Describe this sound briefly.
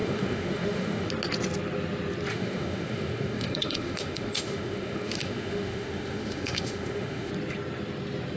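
Irregular sharp clicks and soft taps from small plastic cups being squeezed and jelly-like slime cubes being set and pressed into a glass bowl, some in quick little clusters, over a faint steady hum.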